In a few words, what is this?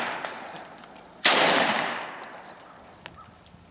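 shotgun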